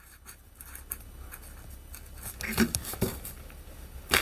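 Felt-tip marker writing on a dry bay leaf: faint scratching strokes with light taps, and a couple of sharper clicks near the end.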